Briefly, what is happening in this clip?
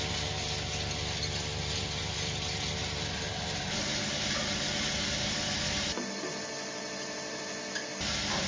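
Homemade four-knife disc wood chipper, belt-driven by an electric motor, running steadily.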